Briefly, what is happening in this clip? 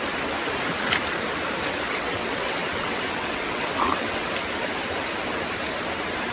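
Steady rush of a shallow creek flowing over flat rock near a waterfall.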